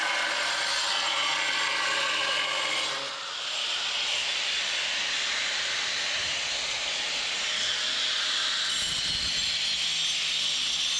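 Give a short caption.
Handheld angle grinder cutting through a ceramic tile: a loud, steady high whine that drops in pitch several times as the disc bites into the tile and climbs back as it frees up.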